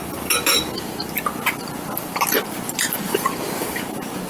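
People chewing homemade bread, with a scattering of short clicks and crackles, the loudest right at the start.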